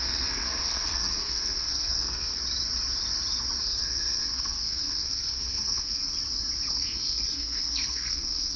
景山橋, Zhuolan Township - Birds and Cicadas
Birds and Cicadas, Near the reservoir, A variety of bird sounds, Binaural recordings, Sony PCM D100+ Soundman OKM II